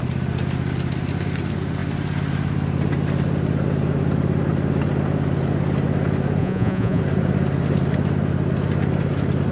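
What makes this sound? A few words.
engine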